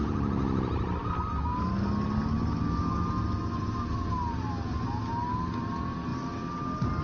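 Police siren: a brief fast yelp, then a slow wail rising and falling in pitch, over a steady low rumble of vehicles.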